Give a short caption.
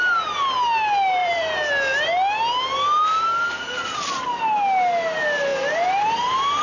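Police siren wailing.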